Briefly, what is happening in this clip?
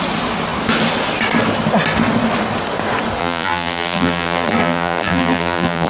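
Duck and pineapple sizzling in a large metal wok.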